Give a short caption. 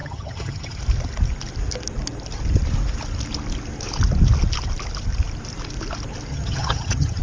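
Wind buffeting the microphone in uneven low gusts, with scattered light clicks and rustles.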